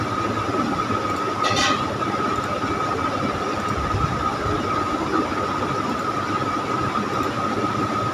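Steady background hiss with a constant high-pitched whine, the recording's room and microphone noise, with one brief click about one and a half seconds in.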